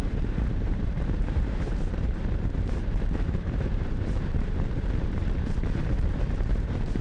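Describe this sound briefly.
Steady heavy wind noise on the microphone of a cruiser motorcycle at road speed, a Kawasaki Vulcan, with the bike's engine and road noise running underneath.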